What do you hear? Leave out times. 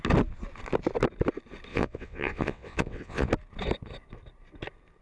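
Handling noise from a dog-mounted action camera in its waterproof housing.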